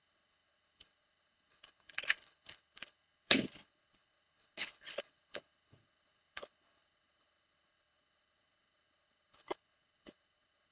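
Irregular clicks, taps and paper rustles as a card pennant is stuck with a tape-runner adhesive and pressed onto a paper gift pouch. The loudest is a single knock about three and a half seconds in, and the last few clicks come sparse near the end.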